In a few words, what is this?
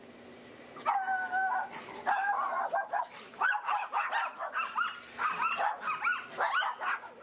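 dog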